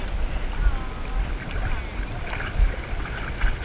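Water sloshing and rumbling around a GoPro mounted on a swimming dog, with a low, steady rumble as the loudest part.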